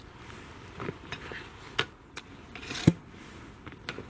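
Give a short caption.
Scattered clinks, clicks and knocks of metal carp-fishing gear being handled and fitted together.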